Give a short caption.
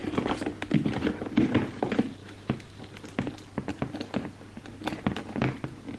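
Hands handling a Ted Baker handbag and its shoulder strap: irregular taps, knocks and rustles, with small clicks as the strap's gold metal clasp is clipped onto the bag.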